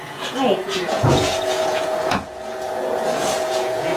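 Voices talking in the background, with a single sharp knock a little past the middle and a faint steady hum under it.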